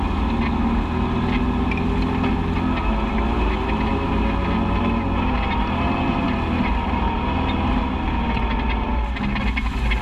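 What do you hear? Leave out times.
Side-by-side UTV engine running under way, loud and steady.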